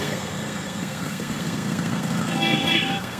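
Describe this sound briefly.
Yamaha RX100's two-stroke single-cylinder engine running and revving at low speed.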